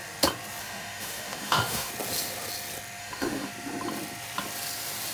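Plastic bag of uncooked rice rustling and crinkling as it is handled, with a few sharp clicks and the grains shifting inside. A steady electrical hum runs underneath.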